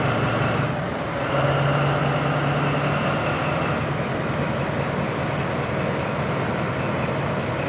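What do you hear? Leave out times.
Heavy diesel engine running steadily with a whining hum.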